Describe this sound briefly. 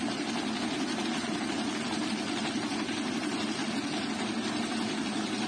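Electric stand mixer running steadily at speed, its whisk beating egg whites to a white foamy meringue in a stainless steel bowl.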